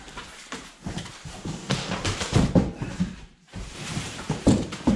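Cardboard box flaps and the plastic wrap over a kart chassis being handled: rustling and crinkling with a few knocks, busiest about two seconds in and again near the end.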